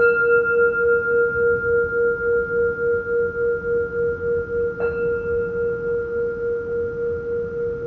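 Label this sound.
singing bowl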